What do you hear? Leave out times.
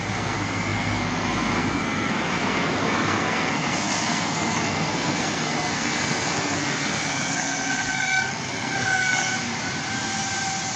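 Diesel passenger train running into the station.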